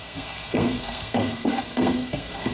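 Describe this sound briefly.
Chopped onions, green chillies and chilli powder sizzling in a large aluminium pot while a wooden spatula stirs and scrapes the bottom.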